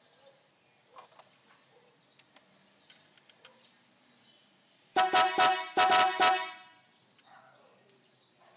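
Manhattan giant electric snail horn honked in a quick run of about five short blasts, a little past halfway through, lasting about a second and a half.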